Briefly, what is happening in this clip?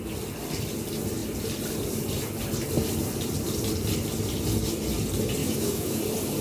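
Tap water running steadily into a bath, with occasional splashes and small knocks.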